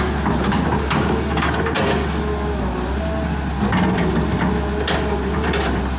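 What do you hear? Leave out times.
Kobelco SK200 hydraulic excavator's diesel engine running steadily under load while the bucket digs into earth and tree roots, with bursts of sharp knocks and cracks from the bucket and roots in three clusters.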